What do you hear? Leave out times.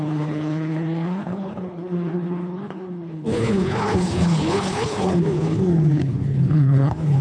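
A Pro 4 short course truck and a Can-Am Maverick R side-by-side racing flat out on dirt. Their engines run at high revs, and the pitch climbs and drops again and again as they shift gears.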